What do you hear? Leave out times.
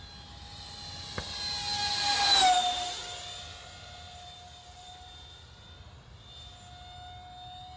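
64 mm electric ducted fan of a foam RC F-16 model jet whining steadily in flight.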